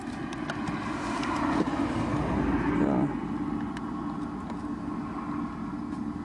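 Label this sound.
passing vehicle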